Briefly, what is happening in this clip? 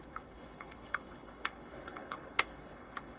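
Potassium chlorate granules poured into a glass test tube: a scatter of small sharp clicks and ticks.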